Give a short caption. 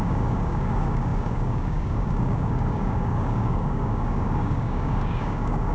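In-cabin sound of a Mercedes-Benz E320 CDI estate cruising steadily at highway speed: a steady low drone of its 3.0-litre V6 diesel, tyres on the road and wind, with no gear changes or acceleration.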